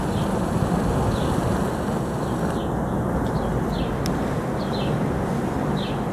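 A small bird chirping, short falling chirps repeated roughly once a second, over a steady low outdoor rumble. One sharp click sounds a little past the middle.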